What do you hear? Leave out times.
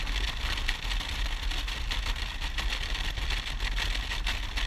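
Motorcycle cruising steadily at road speed: its engine runs under constant wind rush on a helmet-mounted microphone, with no change in pace.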